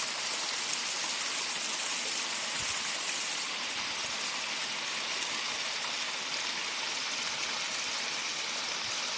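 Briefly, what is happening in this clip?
Small rocky mountain stream and waterfall splashing and cascading over boulders.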